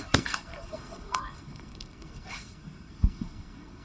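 Paintball marker shots: two sharp pops in quick succession near the start and a single pop about three seconds in.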